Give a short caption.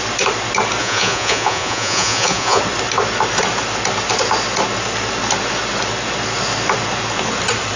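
Irregular small metallic clicks and taps of a screwdriver turning and seating the screws of a Fispa SUP150 mechanical fuel pump held in a bench vise, with a few sharper knocks among them.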